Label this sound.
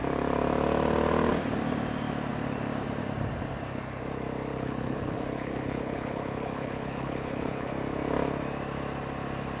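motorcycle engine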